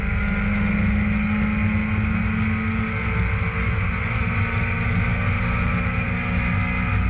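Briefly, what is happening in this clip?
Citroën Saxo VTS rally car's four-cylinder engine heard from inside the cabin, revving hard and changing pitch as it works up and down through the gears.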